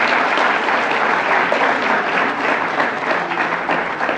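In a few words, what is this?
audience applause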